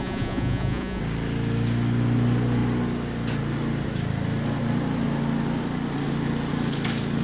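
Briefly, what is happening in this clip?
Gasoline walk-behind rotary lawn mower running steadily while cutting tall ragweed, growing fainter as it moves away. A couple of brief sharp ticks sound through it.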